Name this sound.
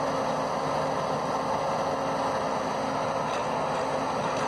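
forwarder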